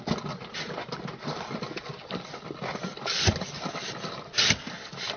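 Metal shovel scraping and crunching into a pile of sand and cement mix, a run of gritty scoops with two sharper strikes, one about three and a half seconds in and another near five seconds.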